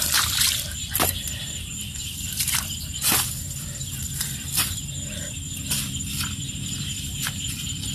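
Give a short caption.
A hoe chopping into a wet mud bank.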